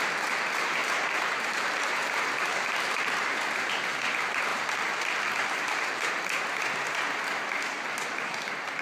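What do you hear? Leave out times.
Audience applauding after an orchestral performance.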